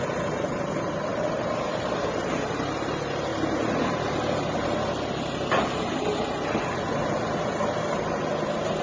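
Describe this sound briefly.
Diesel engines of a JCB 3DX backhoe loader and a John Deere 5310 tractor running steadily close by as the loader works over the trailer.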